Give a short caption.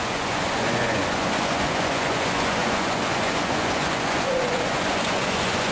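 Loud, steady rush of white water from a fast mountain stream tumbling over rocks.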